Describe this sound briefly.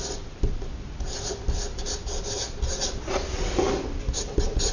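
Marker pen writing on a whiteboard: a quiet run of short, irregular scratchy strokes as words are written out.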